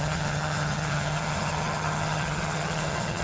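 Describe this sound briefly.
Sonalika tractor's diesel engine running steadily, its low pitch shifting slightly a few times.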